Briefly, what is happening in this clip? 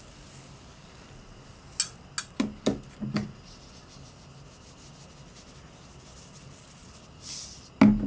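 Metal spatula and fork clinking and scraping against a ceramic plate and a griddle pan.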